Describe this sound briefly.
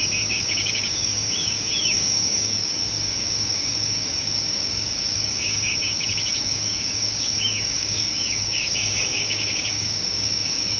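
Steady, high-pitched insect drone.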